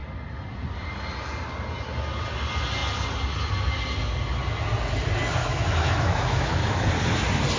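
Boeing 737 jet airliner's engines at takeoff power during the takeoff roll, heard from across the airfield: a steady jet noise with a deep rumble and a faint high whine, growing steadily louder.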